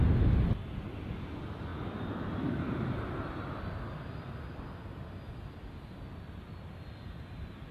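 A loud jet rumble mixed with wind on the microphone cuts off abruptly about half a second in. It gives way to the steadier, quieter running of a Boeing 737-800's CFM56-7 engines on the ground, with a faint high whine that slowly rises and falls.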